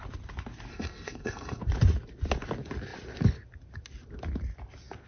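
A hand opening rigid card packaging: card rubbing and light taps as the artwork wrap is unfolded, with a sharp knock about two seconds in and a softer one about a second and a half later.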